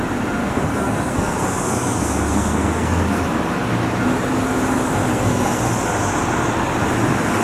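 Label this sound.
road traffic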